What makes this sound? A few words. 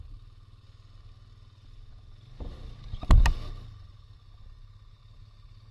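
motorcycle engine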